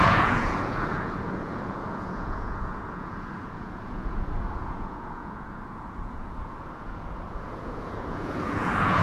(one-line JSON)
{"title": "houtribdijk: parkstreifen - the city, the country & me: parking lane", "date": "2011-07-06 14:38:00", "description": "traffic noise\nthe city, the country & me: july 6, 2011", "latitude": "52.61", "longitude": "5.44", "altitude": "1", "timezone": "Europe/Amsterdam"}